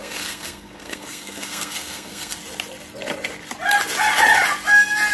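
Rooster crowing about four seconds in: one drawn-out call in a few held segments. Before it, faint rustling and clicks from the cardboard box and plastic wrapping being handled.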